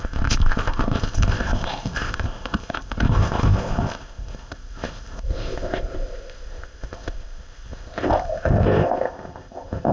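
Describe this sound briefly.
Water sloshing and gurgling around a camera held at and just below the surface, heard muffled, with repeated splashing surges.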